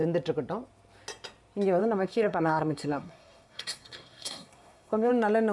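A metal spoon clinking and scraping against a saucepan of boiled lentils, with a woman's voice in between.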